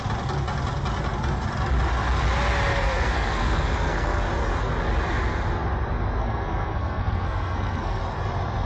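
Mirage volcano show erupting: a loud, deep rumble with the rush of gas flames. It swells into a louder rushing burst from about one and a half to five seconds in as a fireball flares at the volcano's peak, then eases as the flames die down.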